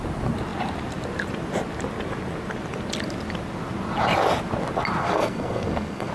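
Close-up eating sounds: soft chewing clicks, then about four seconds in two loud slurps from a small bowl of spicy noodle soup held to the mouth, with a sharp click between them.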